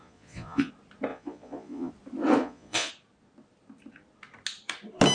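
Plastic clicks and rattles of LiPo packs and charging leads being handled. About four and a half seconds in, a power plug snaps into an ISDT Q6 battery charger, which beeps as it powers up and starts its startup tones near the end.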